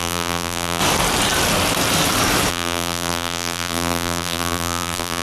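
Meat and butter sizzling on a hot barbecue grill plate, a steady hiss, with one sharp click about one and a half seconds in.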